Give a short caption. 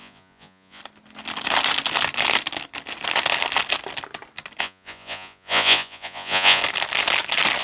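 Packaging being crinkled and crumpled by hand, in three long stretches of dense crackling separated by short pauses.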